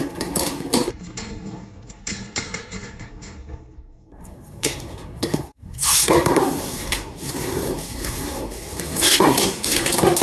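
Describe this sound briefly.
Three Beyblade Burst spinning tops whirring and clattering in a clear plastic stadium, with rapid sharp clashes as they strike each other and the stadium wall.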